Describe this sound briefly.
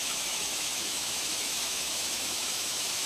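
Waterfall pouring down a rock face.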